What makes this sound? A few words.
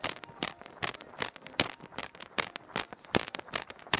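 running footsteps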